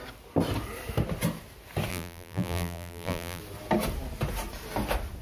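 Footsteps in boots going down a wooden staircase: a dull knock on each tread, a little more than one a second.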